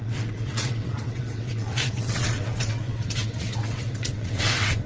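Branches and bonsai wire being handled while wiring a tree: a series of short rustling, scraping sounds, with a longer one near the end, over a steady low hum.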